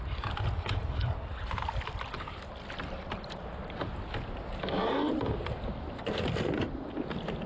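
Wind rumbling on the microphone and water moving against a kayak, with many small knocks and clicks of gear being handled. A louder rushing patch comes about five seconds in, and a sharp knock, the loudest sound, about six and a half seconds in.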